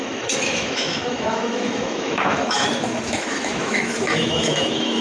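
A metal spoon clinking against a stainless steel bowl, a series of scattered taps with a brief high ring after some, as condensed milk is spooned in.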